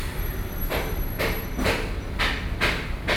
Taipei City, Taiwan - Construction beat sound
Construction beat sound, Sony PCM D50 + Soundman OKM II